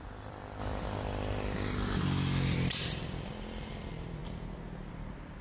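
A motor vehicle passes close by on the street, its engine pitch falling as it goes past. About two and a half seconds in there is a single sharp bang.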